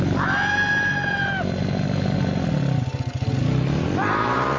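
Small dirt bike's engine running, dipping briefly about three seconds in and then revving up with a steadily rising pitch as the bike pulls away. Near the start a person lets out a long held shout.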